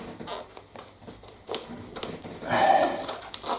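Tire levers clicking and scraping against a bicycle rim as the bead of a knobby mountain-bike tire is pried over the rim edge. There is a short effortful exhale about two and a half seconds in.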